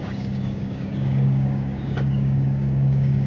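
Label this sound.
boat engine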